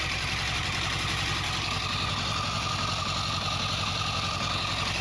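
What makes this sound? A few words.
motorcycle engine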